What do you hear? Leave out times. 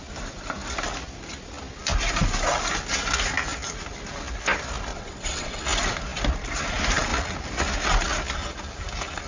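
Hands sifting through a wooden box packed with paper sticker cut-outs and paper scraps: continuous, uneven paper rustling and crinkling.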